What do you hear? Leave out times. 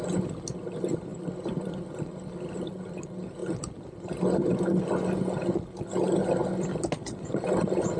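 Brompton Electric front hub motor whining steadily while riding.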